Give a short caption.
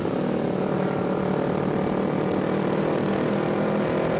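Several Kawasaki Ninja 250R parallel-twin sport bikes riding in a group, their exhausts running steadily. The engine pitch climbs and drops back several times as the riders rev and change gear.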